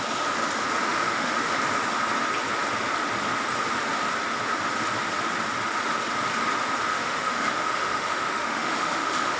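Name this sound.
rain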